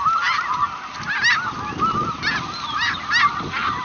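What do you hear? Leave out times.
Snow geese calling: a dense chorus of short, overlapping honks.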